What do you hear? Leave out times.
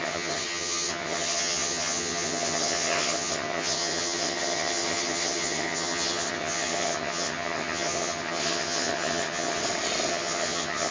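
Sandpaper rubbing against a turned wooden table leg as it spins on a simple wood lathe, a steady sanding hiss over the hum of the lathe's motor.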